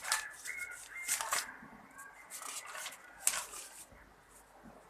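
Marker pen scratching on a whiteboard in short, irregular strokes, with a brief squeak about a second in.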